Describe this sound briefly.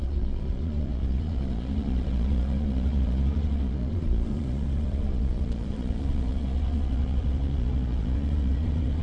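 Scania N230 bus's diesel engine heard from on board while driving. The engine note rises and falls several times as the bus accelerates and changes gear, over a constant low road rumble.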